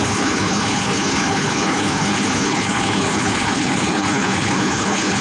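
A steady mechanical hum with a low droning tone that holds constant in pitch and level.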